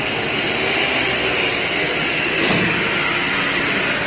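Rotary hammer drilling into a concrete floor, a loud steady grinding noise without a break, cutting the hole for an anchor bolt.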